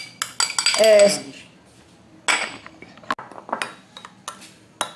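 A metal spoon clinking and scraping against glass as it scrapes a small glass and stirs powdered milk in a glass bowl: a run of sharp, short ringing clicks, with a louder, longer scrape about a second in and another about two and a half seconds in, then lighter taps.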